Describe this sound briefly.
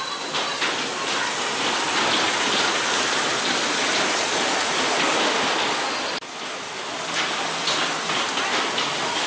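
Steady hiss of rain, with faint scattered patter of drops.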